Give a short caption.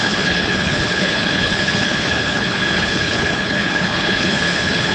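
Mitsubishi F-2 fighter's F110 turbofan engine running on the ground at a steady setting: a high, unchanging whine over a broad rushing noise.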